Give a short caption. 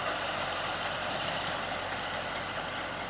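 Diesel engine of a Caterpillar crawler bulldozer running steadily, growing gradually quieter.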